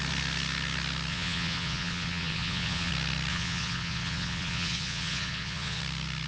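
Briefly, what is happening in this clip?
HK36 Super Dimona motor glider's engine and propeller running steadily at higher power.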